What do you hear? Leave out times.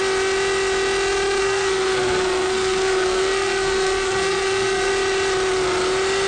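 Cheerson CX-30S quadcopter's small motors and propellers whining steadily, picked up by the drone's own onboard camera microphone.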